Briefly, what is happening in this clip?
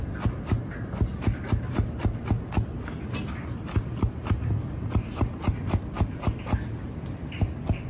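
Chinese cleaver chopping green onion on a cutting board.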